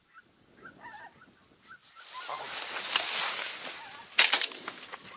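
Geese honking in a quick series of short calls. A rushing noise builds, then two loud shotgun shots about a second apart near the end.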